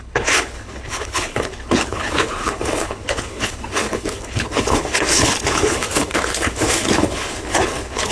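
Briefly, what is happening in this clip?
Plastic packaging crinkling and tearing as a boxed tool kit is unpacked by hand, with scattered clicks and knocks of parts being handled.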